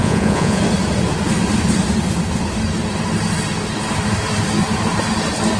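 Covered hopper cars of a freight train rolling past, a steady rumble and rattle of steel wheels on the rails.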